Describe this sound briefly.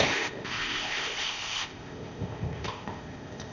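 Cordless drill-driver driving screws into a car body.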